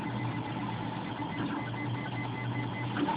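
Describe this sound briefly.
Wood-framed RepRap Mendel 3D printer printing: its stepper motors whir and buzz in a quick repeating pattern as the print head and bed move back and forth, over a steady low hum. The movements get louder.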